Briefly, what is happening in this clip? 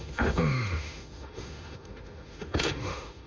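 Three sharp knocks.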